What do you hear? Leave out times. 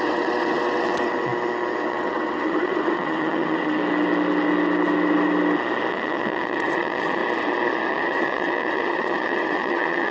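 AM radio tuned to 1560 kHz giving out static hiss with a steady high whistle.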